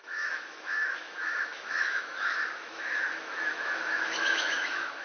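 Legge's hawk-eagle calling: a steady series of short calls at one pitch, two to three a second, running together near the end.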